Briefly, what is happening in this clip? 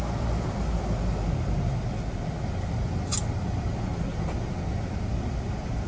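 Kenworth T680 semi-truck driving, heard from inside the cab: a steady low engine and road rumble.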